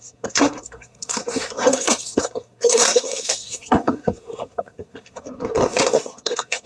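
A trading-card box being opened and handled by hand: irregular rustling, scraping and sharp crinkles and taps of cardboard and card packaging, loudest a little past one and a half and two and a half seconds in.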